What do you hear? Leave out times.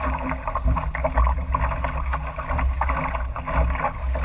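Water splashing and rushing along the hull of a small sailing dory under way through choppy water. There is a steady low rumble of wind buffeting the microphone underneath.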